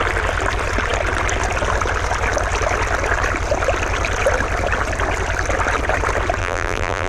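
Water running steadily across a wet rock slab where chromite ore is being washed by hand, with a steady low hum underneath.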